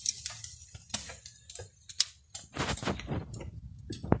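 Meat fat crackling and popping on a charcoal grill: irregular sharp clicks and pops. From about three seconds in, a low rumble joins them.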